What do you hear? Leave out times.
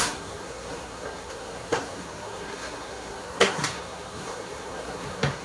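Scattered light clicks and knocks of makeup items being picked up and set down, about seven in all.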